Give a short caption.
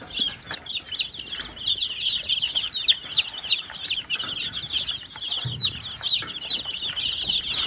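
A crowd of young chicks peeping continuously, many short high cheeps overlapping.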